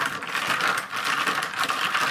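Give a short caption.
Ice cubes rattling inside a lidded mason-jar tumbler as it is shaken to mix powdered berry kombucha into the water.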